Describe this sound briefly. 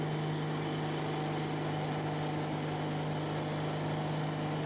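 Tow boat's engine running at a constant speed while pulling a water skier, an unchanging drone with a steady hum, under a steady rushing hiss from the wake and wind.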